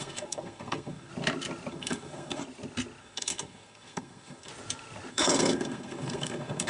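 Electrical wires and a GFCI receptacle being handled at a wall box: scattered light clicks and rustles of stiff cable, plastic and a screwdriver, with a louder rustle about five and a half seconds in.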